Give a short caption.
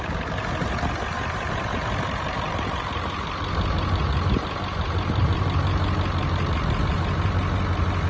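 Navistar International T444E 7.3-litre V8 turbo diesel idling steadily.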